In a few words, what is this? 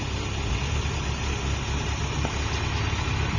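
harvester engine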